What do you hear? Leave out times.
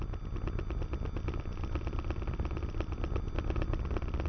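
Diamond DA20-C1's four-cylinder Continental IO-240 engine and propeller running steadily as the aircraft taxis.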